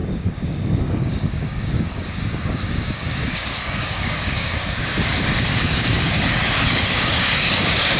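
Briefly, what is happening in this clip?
KC-135R Stratotanker's four CFM56 (F108) turbofan engines on low approach, a jet rumble that grows steadily louder as the aircraft nears.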